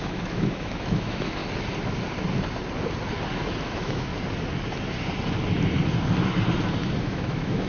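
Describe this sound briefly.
Heavy rain beating on a car's roof and windshield, heard from inside the car.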